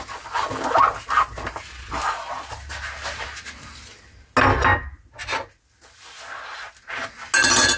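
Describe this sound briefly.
Dishes being hand-washed in a sink: a soapy sponge scrubbing ceramic cups and bowls in uneven stretches. About five sharp clinks come as dishes knock against each other or the sink, with short pauses between.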